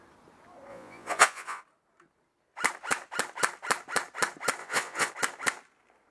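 Airsoft gun firing about a dozen quick single shots, roughly four a second, with one sharp snap a little over a second before them.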